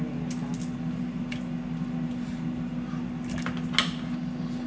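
A knife knocking on a cutting board a few times as raw chicken wings are cut apart, the sharpest knock about four seconds in, over a steady low hum.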